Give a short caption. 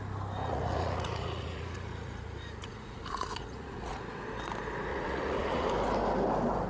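Close-up biting and chewing of a raw bitter gourd.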